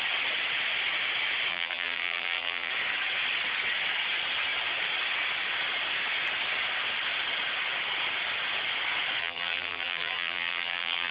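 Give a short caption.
Motoman welding robots' arcs hissing loudly and steadily.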